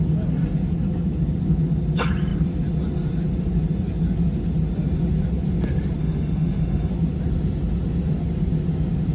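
Cabin noise of an Airbus A320-216 taxiing, heard inside the cabin: the steady low rumble of its CFM56 engines at taxi power. A short sharp sound cuts through about two seconds in, and a fainter one about five and a half seconds in.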